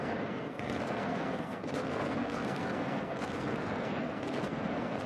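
Aerial fireworks display: a rapid, continuous barrage of shell bursts and crackling, one report after another with no pause.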